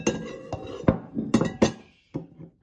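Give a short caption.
Serving spoon clinking and scraping against a cooking pan and a plate as food is dished up. There is a quick run of sharp, ringing clinks, a short pause.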